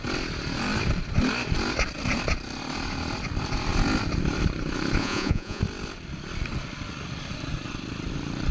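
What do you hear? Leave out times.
Enduro dirt bike being ridden over rough trail, its engine revving up and down with the throttle, with clatter from the bike jolting over bumps.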